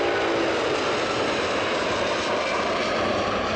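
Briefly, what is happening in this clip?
Airbus A330-200's two Rolls-Royce Trent 700 turbofans at takeoff thrust as the airliner rolls, lifts off and climbs past.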